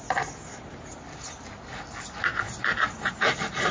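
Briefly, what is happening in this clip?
Knife sawing through grilled tri-tip on a wooden cutting board, the blade rasping in short back-and-forth strokes, in three runs with pauses between.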